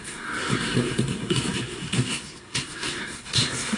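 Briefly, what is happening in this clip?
Kitchen knife scoring the skin of a chum salmon on a plastic cutting board, making soft, uneven scraping strokes.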